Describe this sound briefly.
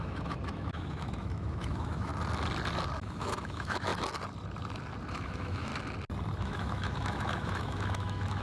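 Small plastic wheels of a toy tricycle ice-cream van rolling and scraping along rough concrete as it is pushed by hand, a steady grainy grinding.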